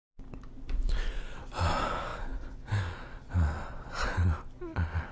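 Dead silence for a moment, then a man breathing close to the microphone: a run of audible breaths and sighs, about one every half second to second, some with a little voice in them.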